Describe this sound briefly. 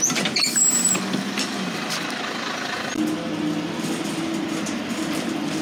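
Scania N113 city bus heard from inside the passenger cabin while under way: the engine runs with a steady drone.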